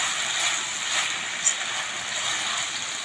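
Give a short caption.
Chopped ridge gourd and potato sizzling in oil in a nonstick kadai as a spatula stirs them, with occasional light taps and scrapes of the spatula against the pan.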